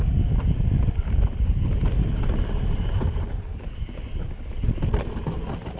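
Mountain bike riding fast down a dirt trail: wind rushing over the microphone and a steady rumble of tyres on the dirt, with many small clicks and knocks as the bike goes over bumps.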